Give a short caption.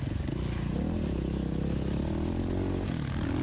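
Enduro motorcycle engine ridden hard, its revs climbing and dropping over and over as the bike accelerates and backs off.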